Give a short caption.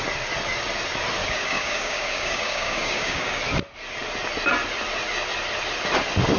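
Steady rushing hiss of a 1986 Kohler Highline toilet tank refilling through its fill valve. Several knocks and bumps break through it.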